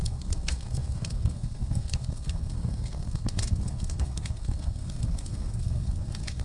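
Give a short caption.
Wood fire in a fireplace, the logs crackling and popping irregularly over a steady low rumble.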